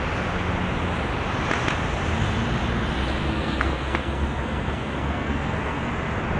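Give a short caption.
Boeing 787-8 Dreamliner's Rolls-Royce Trent 1000 turbofans running at low thrust, a steady jet rumble and hiss.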